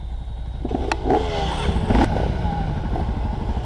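Dirt bike engine running at low revs, with a short burst of revs between one and two seconds in and a few sharp clicks.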